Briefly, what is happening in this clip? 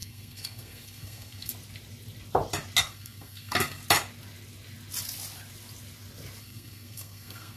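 Spoons, chopsticks and tongs clinking against ceramic bowls and plates at a tabletop hotpot and grill meal.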